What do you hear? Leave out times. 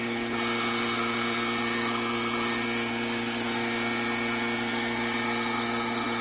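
Vacuum pump of a homemade vacuum-forming rig running steadily, holding the heated plastic sheet drawn down over the mould. It is a constant hum with several fixed tones and no change in level.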